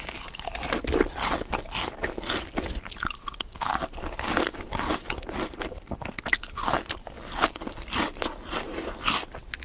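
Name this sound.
crunchy food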